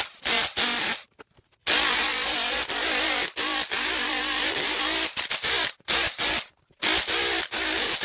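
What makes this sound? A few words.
power tool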